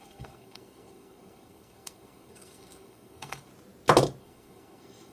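Light clicks and taps of fingers handling fine gold-filled jewelry wire threaded through a pearl, with one louder sharp click about four seconds in.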